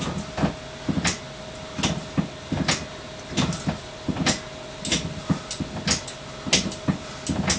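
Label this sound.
stepper machine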